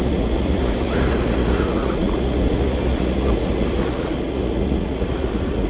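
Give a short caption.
Airflow of a tandem paraglider in flight buffeting an action camera's microphone: a steady, deep rushing of wind noise. A few faint higher sounds come and go over it.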